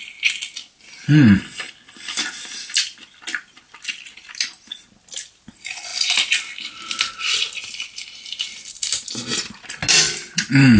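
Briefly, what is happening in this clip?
A man eating barbecue ribs: chewing, and tearing meat from the bone, with small clicks and rustles.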